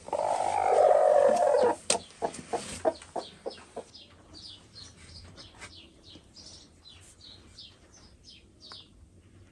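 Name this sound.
chicken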